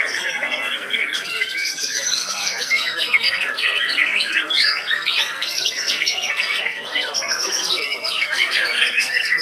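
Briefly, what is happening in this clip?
Many caged white-rumped shamas (murai batu) singing at once, a dense, unbroken tangle of sharp, rapid whistled notes and calls overlapping one another.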